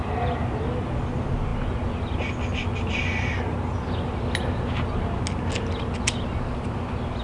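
A brief rasping scrape, then a few sharp metal clicks, as a trimmer rack's clamp block and bolt are worked loose by hand, over a steady low background hum.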